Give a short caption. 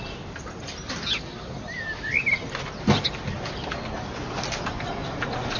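Outdoor ambience with scattered bird chirps and a short warbling call over a steady low hiss.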